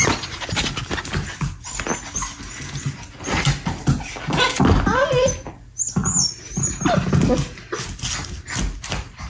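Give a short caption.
F1b goldendoodle puppy playing on a blanket and dog bed on a tile floor: irregular scuffling and puppy sounds.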